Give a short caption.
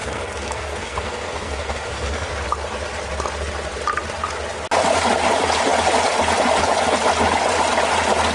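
Muddy pond water sloshing and trickling around hands working underwater.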